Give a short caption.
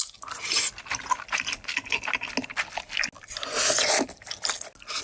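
Close-miked eating of ramyeon with rice cakes and dumplings.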